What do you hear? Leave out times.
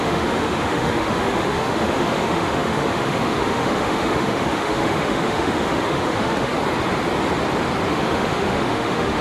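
Rushing mountain stream, whitewater tumbling over boulders in small cascades, a steady unbroken rush.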